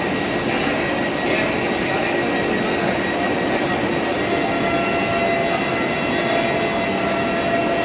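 Steady whir and hum of a stationary Vande Bharat Express electric train at the platform, running without a break.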